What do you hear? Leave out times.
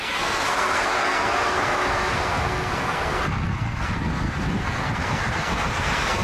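Volkswagen Golf R Mk8.5 prototype driving, its engine and tyre noise mixed with heavy wind rumble on the microphone.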